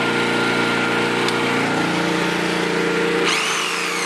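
Honda EM2500 portable generator's engine running steadily. About three and a half seconds in, an electric jigsaw plugged into it is switched on and its motor whines up in pitch, putting the generator under load.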